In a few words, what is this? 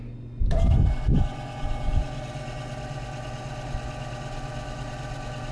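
lathe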